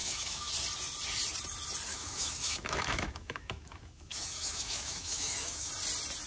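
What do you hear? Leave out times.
Aerosol can of foaming coil cleaner spraying in a steady hiss up into a ductless mini-split's blower wheel.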